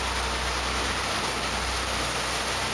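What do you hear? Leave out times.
Motor boat under way in a chop: a steady rush of wind and water over a low, even engine drone.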